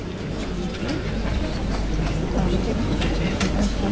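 Concert-hall audience murmuring, with scattered small clicks and knocks over a low steady hum.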